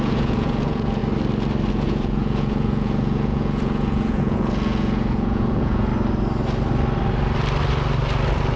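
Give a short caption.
Small gas engine of a paddle mortar mixer running steadily at a constant speed, with a few short knocks and scrapes mixed in as it is loaded for a batch of mortar.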